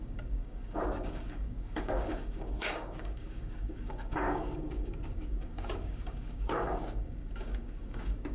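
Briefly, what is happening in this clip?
Kitchen clatter of a baking pan being handled and tapped while it is dusted with flour: irregular knocks, a few sharper ones ringing briefly.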